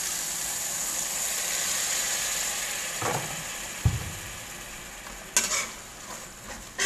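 Spice paste frying in oil in a wok with a steady sizzle. About three and a half seconds in, a little water is poured in and the sizzle dies down. A stainless steel spatula then scrapes and clinks against the wok a few times.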